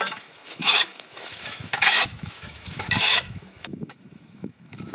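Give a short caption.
A long-handled hoe scraping and chopping through dry weeds and soil.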